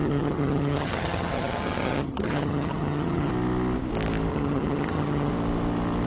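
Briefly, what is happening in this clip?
Husqvarna 701 Supermoto's single-cylinder engine under way.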